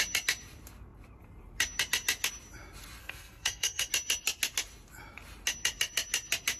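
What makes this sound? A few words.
hammer and chisel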